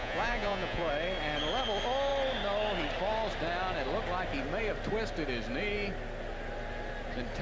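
A man talking: television sports commentary, over a steady low hum.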